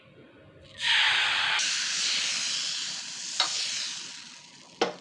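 Green pandan crepe batter hitting a hot non-stick pan: a sudden loud sizzle about half a second in that fades away over the next few seconds. Two sharp metal knocks follow, the second near the end as the pan goes back onto the gas burner's grate.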